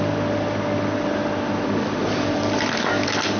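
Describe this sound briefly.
Light clinks and taps of small tools being handled and set down on a workbench.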